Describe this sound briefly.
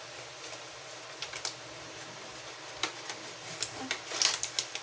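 Plastic packaging tray and cardboard box of a hair clipper kit being handled.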